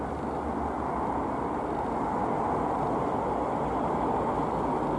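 Jabiru UL-450 light aircraft's four-cylinder Jabiru 2200 engine and propeller droning steadily as it flies overhead, growing slightly louder about halfway through.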